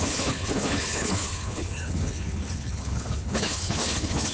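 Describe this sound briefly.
Loaded freight cars of a CSX manifest train (tank cars and a covered hopper) rolling past close by. There is a steady rumble, and the wheels click and knock over the rail joints again and again.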